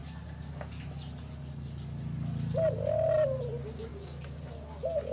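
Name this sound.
dove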